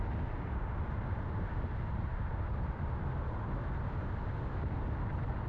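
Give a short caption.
Steady wind noise over an action camera's microphone on a Dualtron Thunder electric scooter riding at speed, with a faint steady high whine.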